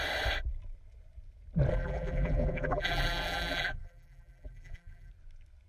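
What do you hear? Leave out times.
A diver breathing underwater through a regulator: about five slow breaths, each a burbling rush of exhaled bubbles and a sharp hiss of air, with quieter gaps between.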